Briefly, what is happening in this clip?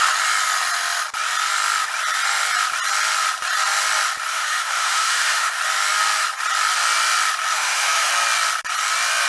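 Electric sewing machine running steadily, stitching a straight seam through cotton fabric panels, with a couple of brief pauses.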